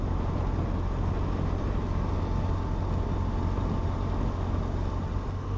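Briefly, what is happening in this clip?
BMW R1200GS boxer-twin engine running steadily at road speed, with wind and road noise.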